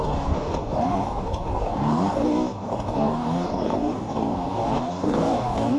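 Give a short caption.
Dirt bike engine heard up close from the rider's own machine, revving up and falling back over and over as the rider accelerates, shifts and slows.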